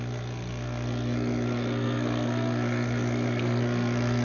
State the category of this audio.
Sound effects > Other mechanisms, engines, machines